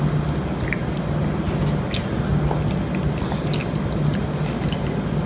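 A small child faintly chewing a mouthful of carrot, with soft scattered mouth clicks over a steady low hum.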